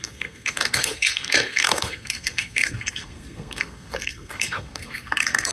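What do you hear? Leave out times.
A cat chewing noisily: irregular runs of sharp clicks.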